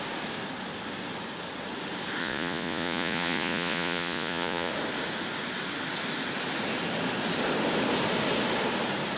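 Sea waves washing on a shore: an even rushing noise that swells and eases in slow surges.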